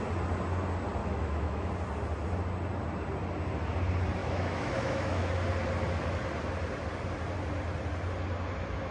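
A train running past with a steady, loud rumble; a faint steady whine joins about halfway through.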